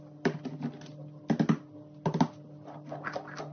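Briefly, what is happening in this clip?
Plastic and silicone fidget toys being handled and set down on a tabletop board.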